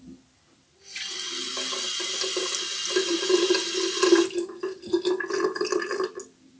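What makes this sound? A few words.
water tap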